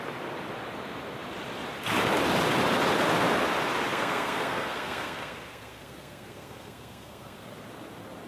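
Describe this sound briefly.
Small waves breaking and washing up a sand beach, coming in swells that rise and ebb.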